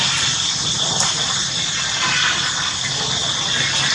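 Steady, high-pitched drone of insects in the background, even and unbroken, with a few faint ticks.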